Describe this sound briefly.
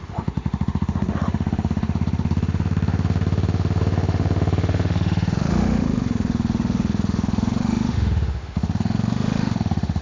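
Heavily loaded Honda motorcycle's single-cylinder engine labouring up a muddy slope, revving up and down, with the throttle eased off briefly a few times.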